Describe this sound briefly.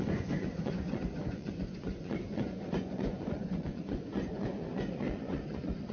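Steam locomotive hauling a train approaches and passes close by.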